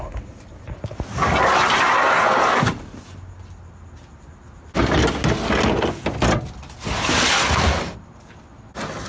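A plastic folding table and other market gear being slid into a pickup truck's ridged bed and set down: long scraping slides with a cluster of knocks and thumps in between.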